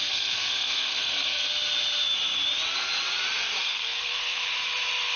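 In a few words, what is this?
angle grinder chainsaw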